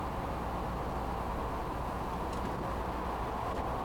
Goss - Grove, Boulder, CO, USA - Roadside Balcony
5 February 2013, 18:00